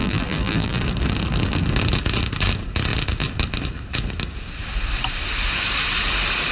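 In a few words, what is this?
building implosion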